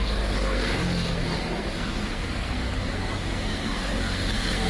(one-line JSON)
{"title": "Ln., Sec., Zhongxiao E. Rd., Xinyi Dist., Taipei City - holiday", "date": "2016-12-18 15:27:00", "description": "holiday, traffic sound, Many tourists", "latitude": "25.04", "longitude": "121.56", "altitude": "14", "timezone": "GMT+1"}